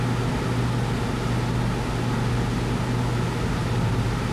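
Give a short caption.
Steady low hum with an even hiss of background room noise.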